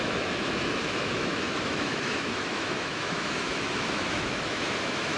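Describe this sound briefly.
Sea waves surging and washing over shore rocks.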